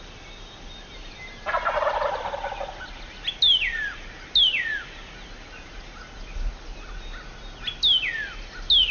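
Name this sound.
wild turkey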